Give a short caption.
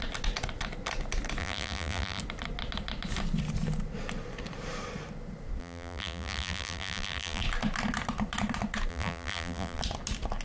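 Fast, aggressive tapping and button-clicking on a plastic game controller held close to the microphone: a dense, uneven run of small clicks.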